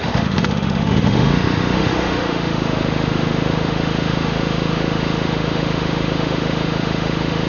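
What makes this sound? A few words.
generator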